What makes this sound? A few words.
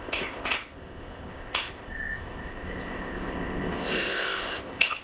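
fork and plate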